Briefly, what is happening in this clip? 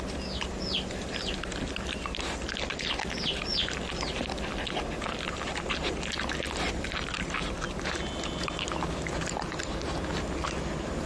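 A Shiba Inu chewing and crunching chicken carcass bones that were boiled for stock, with irregular sharp cracks as the bones break.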